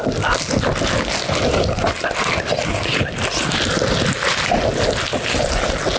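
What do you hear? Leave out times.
A beaded squishy ball with rubbery tendrils squeezed and rubbed in both hands close to a microphone: a continuous crackly rustling and rubbing with no pause.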